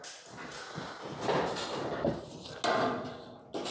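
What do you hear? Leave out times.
Sheet-metal roof panel being shifted and pressed into place on the truck body: scraping and rubbing.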